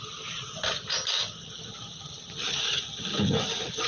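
Long metal ladle scraping and clinking against a large aluminium cooking pot as a curry is stirred, with a few sharp clinks about a second in.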